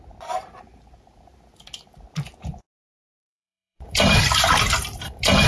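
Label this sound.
pouring water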